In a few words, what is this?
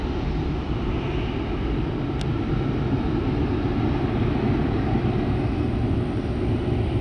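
jet airliner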